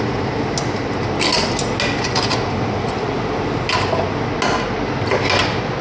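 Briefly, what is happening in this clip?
Stainless steel kitchen tongs clicking and tapping against a nonstick grill pan as chicken pieces are turned: about nine separate sharp clicks, spread unevenly.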